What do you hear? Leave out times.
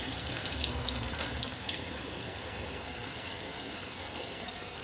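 Tomato-and-spice masala with paneer sizzling in a steel kadai on a gas burner as it is cooked down dry.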